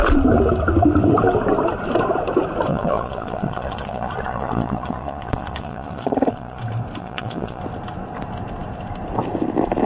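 Underwater ambience picked up by a diver's camera: a muffled, rumbling wash with scattered faint clicks, loudest at the start, and a brief buzzing tone about six seconds in.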